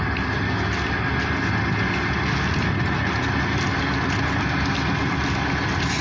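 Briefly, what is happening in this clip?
Ship engines running with a steady low drone as the ferry manoeuvres close alongside the pier.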